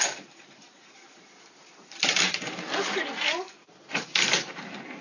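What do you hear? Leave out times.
A handboard being popped, flipped and landed on a wooden table: scattered sharp clacks and knocks of its deck and wheels hitting the wood, with rolling between them.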